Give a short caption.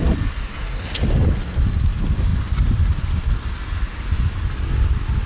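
Wind buffeting the microphone in gusts: a low rumble that rises and falls unevenly.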